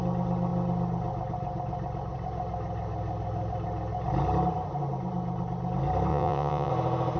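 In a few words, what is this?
car exhaust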